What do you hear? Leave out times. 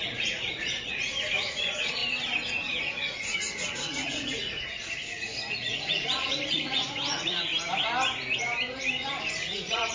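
Many caged green leafbirds (cucak hijau) singing at once: a dense, unbroken stream of fast, high chirps and trills.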